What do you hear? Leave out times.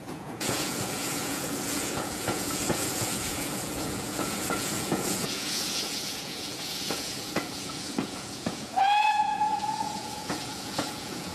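Steam-hauled heritage train heard from an open carriage window.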